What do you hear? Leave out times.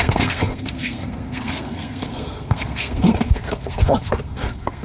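Basketball bouncing on an outdoor hard court during one-on-one play: many sharp bounces at an uneven pace.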